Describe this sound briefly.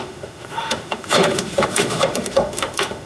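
Irregular small metallic clicks and clinks as pliers stretch a coil spring and hook it onto the drum brake shoe and self-adjuster hardware.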